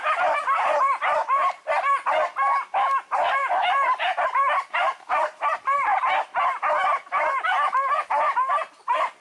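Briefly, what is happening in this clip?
Beagles baying on the track, several voices overlapping in a near-continuous chorus as they follow a hot scent through the brush.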